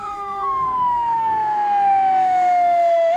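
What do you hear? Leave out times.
Fire engine responding with its siren on: a wail that climbs quickly and falls slowly, over and over.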